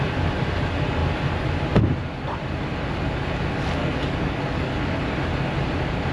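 Semi truck's diesel engine idling steadily, with one sharp thump about one and a half seconds in.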